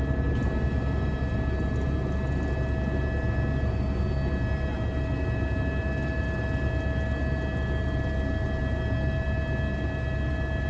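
Helicopter turbine engine and rotor running, heard from inside the cabin: a steady low rumble with several steady high whining tones over it.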